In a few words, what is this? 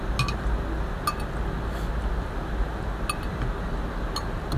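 spoon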